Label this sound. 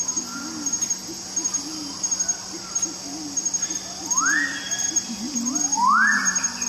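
riflebird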